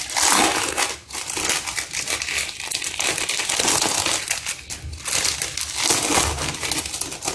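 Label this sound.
wrapper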